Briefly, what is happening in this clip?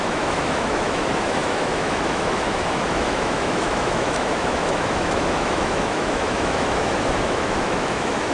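Ocean surf breaking along the beach, a steady even rush of water noise with no pauses.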